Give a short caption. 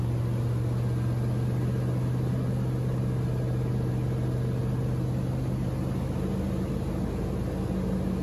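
Airboat's engine and air propeller running loud and steady under way.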